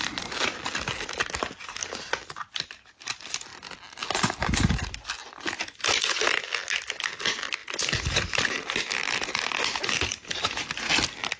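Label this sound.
plastic packaging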